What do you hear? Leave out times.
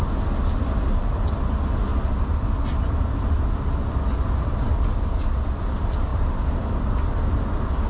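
Mercedes-Benz Travego coach cruising on the motorway, heard inside the cabin: a steady deep rumble of engine and tyre noise, with faint scattered clicks and rattles.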